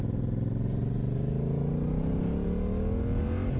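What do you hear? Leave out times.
Yamaha MT-07's parallel-twin engine pulling away, rising in pitch through the gears with two upshifts.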